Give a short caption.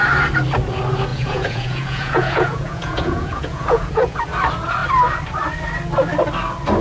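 Small flock of fancy bantam hens and roosters clucking.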